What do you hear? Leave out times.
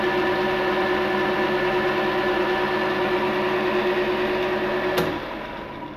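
Boxford metal lathe running under power with its chuck spinning, a steady machine drone with several steady tones from the motor and gearing.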